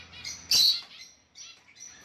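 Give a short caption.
Lovebirds calling: a run of sharp, high chirps and shrieks.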